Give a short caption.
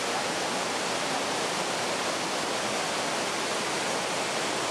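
Fukiware Falls, a wide cascade of water pouring over a long sloping rock ledge, making a steady, even rushing sound.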